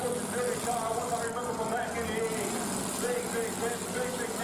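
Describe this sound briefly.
Demolition derby cars' engines running steadily in the arena, under a continuous babble of crowd voices.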